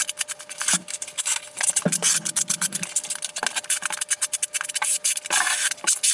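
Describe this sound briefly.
Steel notched trowel scraping and combing thinset mortar across a concrete floor.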